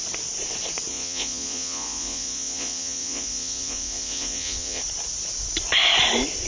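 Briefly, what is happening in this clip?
Insects droning steadily in a high band.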